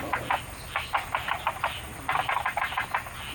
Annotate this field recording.
Frogs chirping, Bird sounds, Dogs barking, Ecological pool, Zoom H2n MS+XY